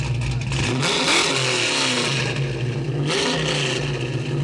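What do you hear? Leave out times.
A car engine running steadily, with three brief swells where the pitch sweeps up and down.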